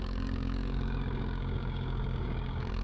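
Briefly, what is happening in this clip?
Zetor 5211 tractor's three-cylinder diesel engine running steadily, its pitch shifting slightly a few times, with a few brief clattering noises.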